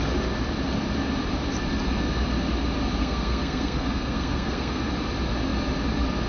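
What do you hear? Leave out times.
Steady hum of boiler-room pumps.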